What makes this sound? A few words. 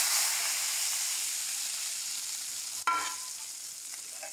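sizzling oil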